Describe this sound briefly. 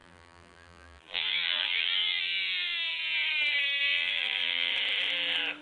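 Binturong calling.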